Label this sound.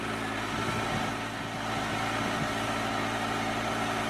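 tractor engine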